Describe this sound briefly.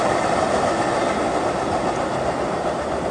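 Metra commuter train led by an EMD F40PH diesel locomotive with a 16-cylinder two-stroke engine.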